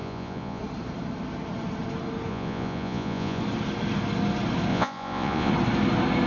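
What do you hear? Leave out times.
Diesel locomotive hauling a passenger train approaches.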